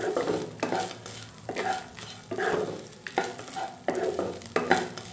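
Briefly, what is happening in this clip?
Spatula stirring and turning cooked rice in a speckled non-stick kadai, mixing the salt through.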